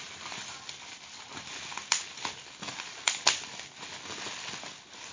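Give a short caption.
Bubble wrap and plastic packing crinkling as hands pull it open around clay pots, with several sharp crackles among the rustling.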